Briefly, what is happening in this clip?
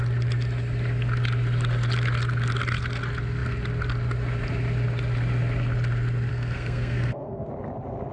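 Running dishwasher heard from inside the tub through a waterproof camera housing: a steady low hum from the wash pump under the hiss and splash of spraying water.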